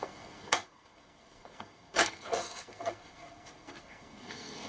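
Clicks, knocks and scraping as a Hacker Super Sovereign radio's chassis is worked loose and slid out of its wooden case, with two sharper knocks about a second and nearly two and a half seconds in.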